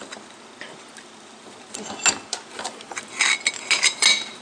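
A bench vise being wound shut on an aluminium angle bracket: sharp metal clicks and clinks begin about two seconds in and come thickest and loudest near the end.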